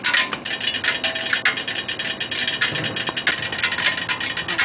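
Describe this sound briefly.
A freshly ridden Harley-Davidson Sportster 1200's exhaust and air-cooled V-twin ticking and pinging as the hot metal cools.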